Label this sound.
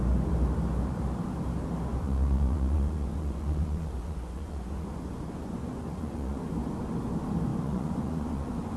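ambient rumble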